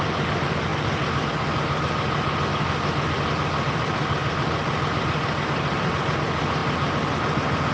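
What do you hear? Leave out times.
A semi truck being fuelled at a diesel pump: a steady hum of fuel running through the nozzle over the truck's idling engine.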